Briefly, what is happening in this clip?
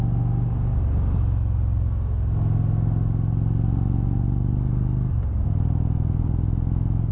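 Indian cruiser motorcycle's V-twin engine under way, with wind noise. Its pitch falls and climbs several times as the rider slows for curves and accelerates out of them.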